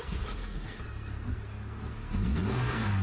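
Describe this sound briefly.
Honda D14Z1 1.4-litre four-cylinder petrol engine starting.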